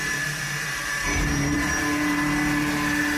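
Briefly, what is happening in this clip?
2001 Haas VF-2B CNC vertical mill spindle driving an end mill through a metal workpiece, a steady machine whine mixed with cutting noise.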